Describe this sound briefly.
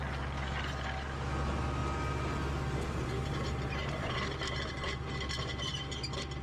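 Tractor engine running steadily under load while pulling tillage implements through dry field soil.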